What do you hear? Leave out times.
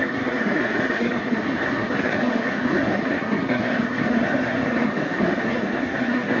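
Propane-converted gas furnace answering a call for heat.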